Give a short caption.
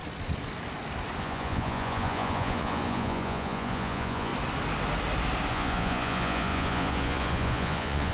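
Riding a cycle-hire bike through city traffic: a steady low rumble of wind and road noise, with cars passing and a few sharp knocks and rattles as the bike goes over bumps.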